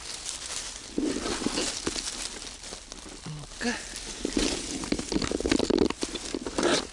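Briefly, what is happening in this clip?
Dry fallen leaves rustling and crackling as they are trodden on and pushed aside by hand to uncover and pick a porcini mushroom, with a single sharp knock.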